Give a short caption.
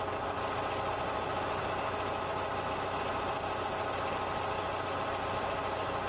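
Epson ET-3760 EcoTank inkjet printer running its initial ink-charging cycle, a steady mechanical hum with several steady tones.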